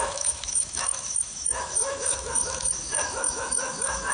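Frogs calling in a chorus: trains of rapid croaks that start up again about every one and a half seconds, over a steady faint high insect ticking.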